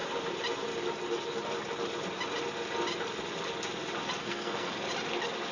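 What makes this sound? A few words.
shower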